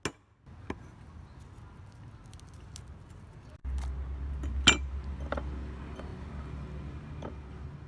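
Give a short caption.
Knife and cleaver knocking on a wooden chopping board.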